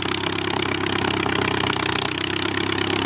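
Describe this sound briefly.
Bücker Jungmann CASA 1.131 biplane's piston engine and propeller running steadily at low power as it taxis on grass.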